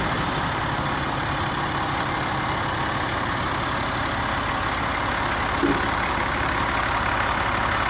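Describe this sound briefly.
International DT530E inline-six diesel engine idling steadily.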